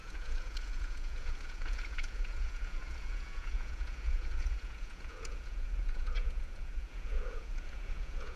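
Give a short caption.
Mountain bike rolling fast over a rough dirt forest trail, heard through a handlebar-mounted camera: a steady deep rumble of the tyres and frame and wind buffeting the microphone.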